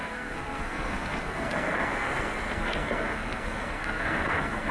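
Wind rushing over the microphone of a camera moving downhill, with the hiss of skis sliding over packed snow that swells every second or so.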